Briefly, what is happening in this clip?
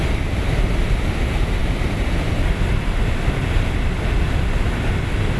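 Dam spillway discharging floodwater after a typhoon: a loud, steady rushing of water crashing into the plunge pool amid spray.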